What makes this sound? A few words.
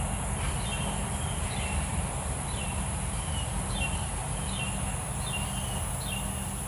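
animal call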